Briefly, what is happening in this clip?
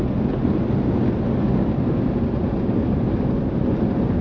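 Ford F-150 pickup driving at highway speed, heard from inside the cab: a steady rumble of road, tyre and engine noise with some wind.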